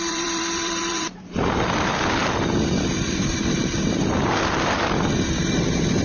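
Homemade electric toy jet engine, a high-speed DC motor spinning a small fan inside a plastic-bottle housing, running with a steady whine and hiss. About one and a half seconds in it drops out briefly and comes back as a louder rushing noise with rumble, its exhaust air blowing onto the microphone from the rear nozzle.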